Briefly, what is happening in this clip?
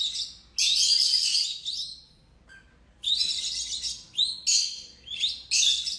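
A pair of lutino peach-faced lovebirds giving shrill, high-pitched chirping calls in quick runs of short notes, broken by brief pauses, throughout.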